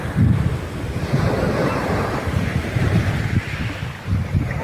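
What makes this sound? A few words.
sea waves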